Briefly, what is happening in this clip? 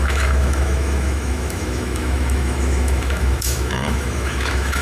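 Small plastic clicks and rattles as a battery and its wire connector are handled and fitted into the plastic pistol grip of a toy M416 gel blaster.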